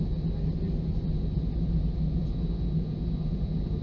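Steady low rumble inside the cabin of an Airbus A320 taxiing with its engines at idle, with a faint high steady whine over it.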